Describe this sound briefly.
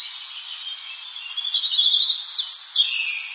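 Songbirds singing.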